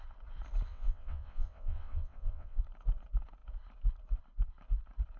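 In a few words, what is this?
footsteps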